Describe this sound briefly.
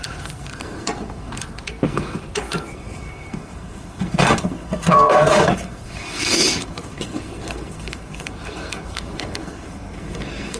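Light metal clicks and clinks of hands working on a Briggs & Stratton engine's recoil starter clutch and its screen.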